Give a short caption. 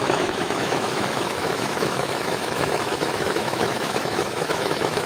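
Heavy rain falling steadily, a dense and even patter of drops.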